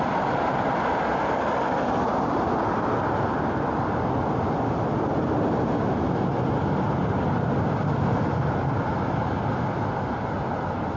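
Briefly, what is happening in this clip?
Steady rumble of a landing Airbus A380's jet engines mixed with road traffic noise.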